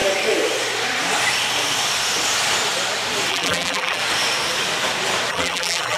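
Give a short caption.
Several electric 4x4 short-course RC trucks racing on a dirt track: a steady, high-pitched hiss with a faint whine from the motors, gears and tyres.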